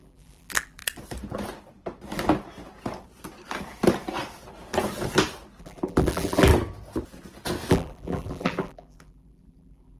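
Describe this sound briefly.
Boxes and packaging handled and set down on a countertop: dense runs of rustling, taps and light knocks in two long stretches.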